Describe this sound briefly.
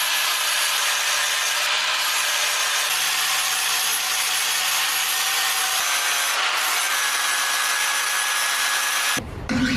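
Angle grinder grinding the rusty steel head of a 7 lb sledgehammer, a steady grinding noise.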